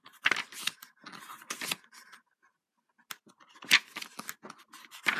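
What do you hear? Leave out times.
Pages of a glossy paperback guidebook being flipped.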